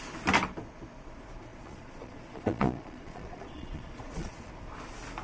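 Cardboard box and foam packing blocks being handled and slid apart: two loud, brief scraping rustles, about half a second in and again just before three seconds, then quieter rubbing and knocks.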